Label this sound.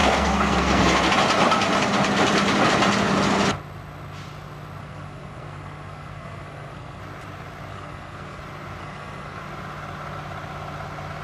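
log truck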